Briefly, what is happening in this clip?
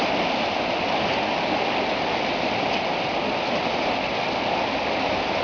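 Floodwater rushing steadily, a continuous even wash of water noise with no breaks.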